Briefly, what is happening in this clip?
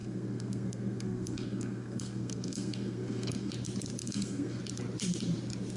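Self-inflating foil balloon packets crackling and ticking faintly and irregularly as they swell with gas, over a steady low hum.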